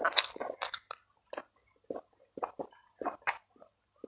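A person chewing a mouthful of rice and shredded chicken eaten by hand, with crunchy bites in an irregular run of short strokes.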